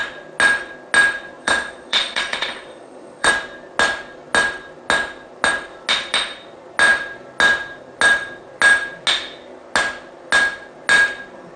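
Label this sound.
hammer on anvil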